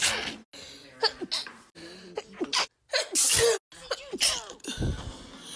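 A woman sneezing: several separate sneezes cut back to back, the loudest a sharp burst a little past the middle.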